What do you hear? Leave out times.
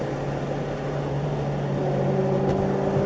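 Sports car engines on a winding downhill run, heard through a dashcam inside the following car.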